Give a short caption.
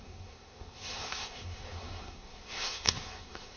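Brief handling noises at close range.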